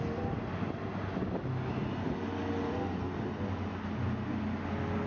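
A concrete mixer truck's diesel engine running steadily as it drives along a road, amid traffic noise.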